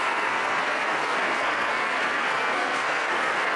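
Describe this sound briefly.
Large audience applauding, a dense, steady clapping that does not let up.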